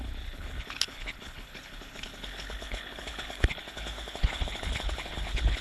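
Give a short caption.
Blackhawk 125 paramotor's two-stroke engine during a foot launch.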